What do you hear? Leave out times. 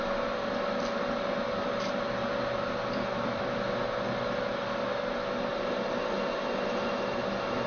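Bridgeport milling machine running with a spotting drill cutting into a locomotive cylinder casting.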